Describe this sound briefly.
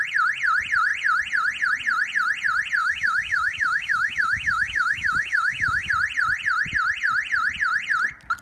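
A thump.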